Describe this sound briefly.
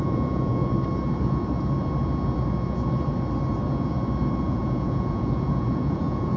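Cabin noise of a Boeing 737 MAX 8 climbing through about 10,000 feet, with its CFM LEAP-1B engines running at climb power: a steady deep rush with a constant high tone above it.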